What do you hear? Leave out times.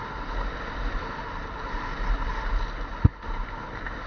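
Mountain bike rolling fast down a rocky, gravelly trail: steady tyre noise over stones and the bike rattling, with a low rumble on the helmet-mounted camera's microphone.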